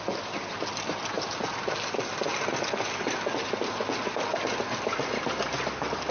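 Hooves of two harness-racing trotters pulling sulkies on a dirt track: a quick, steady run of hoofbeats, several a second.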